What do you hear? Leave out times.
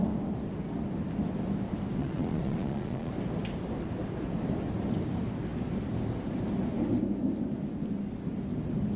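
Heavy thunderstorm rain pouring and splashing.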